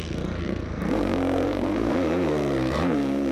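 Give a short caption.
Motocross dirt bike engine recorded from an on-board camera, very loud and close, its pitch climbing and falling over and over as the rider works the throttle and gears around the track.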